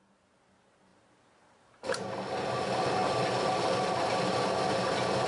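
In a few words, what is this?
band saw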